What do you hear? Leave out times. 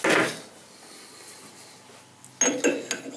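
Compressed-air blow gun blasting chips out of a freshly cut M50 x 1.5 thread.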